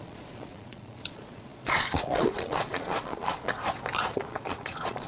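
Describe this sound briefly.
Ice being bitten and crunched close to the microphone.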